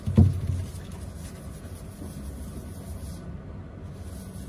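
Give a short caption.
Handling noise from an iPhone 11 Pro Max's frame and small internal parts being picked up, turned and set down on a work table: scattered sharp clicks and light knocks.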